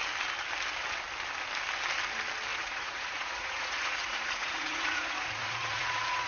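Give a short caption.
Audience applauding steadily, with a few faint calls or whistles over the clapping.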